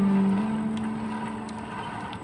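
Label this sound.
RC car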